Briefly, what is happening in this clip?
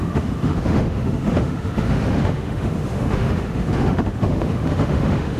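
Wind buffeting the microphone of a camera on a moving bicycle: a steady, dense low rumble.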